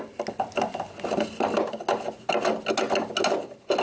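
A screwdriver driving a screw down into an aluminium adapter plate on a wiper motor mounting bracket, giving bunches of rapid clicks with short pauses between them.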